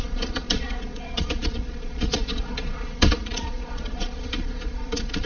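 Computer keyboard typing: irregular key clicks, with one louder key strike about three seconds in, over a steady low hum.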